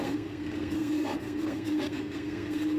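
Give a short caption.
Wood lathe running with a steady hum while a hand-held turning tool cuts a mahogany spindle, scraping and shaving the wood with irregular scratchy catches.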